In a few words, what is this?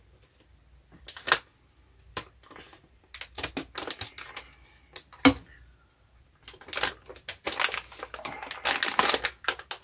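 plastic bag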